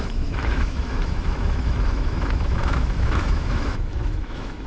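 Mountain bike tyres rolling down a packed dirt trail, with a heavy, uneven low rumble of wind on the microphone and faint crackles of dirt and debris under the wheels.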